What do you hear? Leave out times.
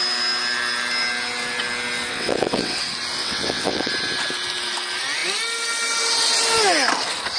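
Homemade radio-controlled airboat's electric motor and air propeller whining at a steady pitch.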